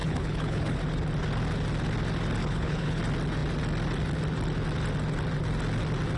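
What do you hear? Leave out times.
Engine of a Challenger light-sport aircraft running steadily on the ground.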